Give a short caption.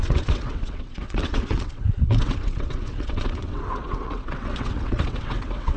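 Downhill mountain bike clattering over a rough dirt trail at speed: tyres on dirt and roots, with the chain and frame rattling through many quick knocks over a steady low rumble.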